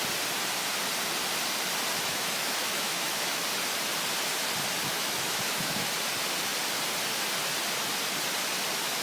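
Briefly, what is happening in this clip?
Waterfall pouring down a rock face and splashing onto the rocks at its foot: a steady, even rush of falling water, heard up close.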